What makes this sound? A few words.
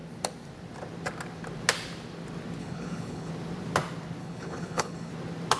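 tail light housing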